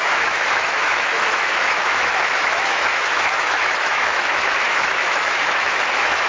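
Large theatre audience applauding steadily, a dense, even clapping of many hands.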